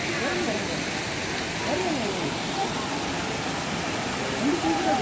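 Steady rush of falling water from a waterfall, with faint voices of people in the background.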